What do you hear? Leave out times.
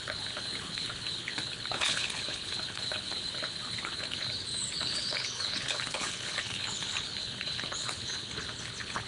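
Food sizzling and crackling in a frying pan, with frequent sharp pops and the clicks of tongs against the pan and plate.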